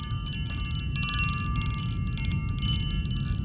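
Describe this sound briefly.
Glassware trembling and ringing: many thin, sustained chiming tones with occasional sharp clinks.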